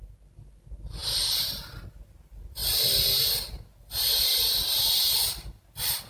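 A person breathing audibly close to a headset microphone: four breaths, each about a second long, the third one longer.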